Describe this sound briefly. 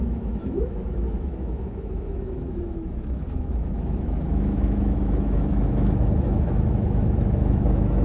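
Cabin sound of a 2001 Volvo B7R bus with a Volgren CR221 body under way: its six-cylinder diesel engine running over a steady low rumble and road noise. The engine note climbs and drops several times as the bus accelerates and eases off.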